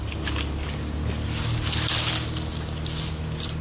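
Hands pulling and handling weeds, grass and dry stalks at ground level: rustling and crackling of leaves and stems with a few small snaps, busiest around the middle.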